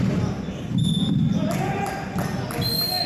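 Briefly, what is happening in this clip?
Basketball being dribbled on a hardwood court during a game, with repeated bounces, short high sneaker squeaks and players' voices echoing in a large hall.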